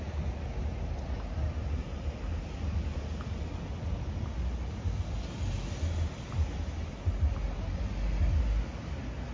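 Road traffic passing slowly in the lane alongside: cars, vans and taxis, heard as a steady, uneven low rumble.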